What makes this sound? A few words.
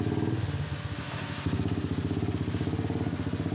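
motorcycle engine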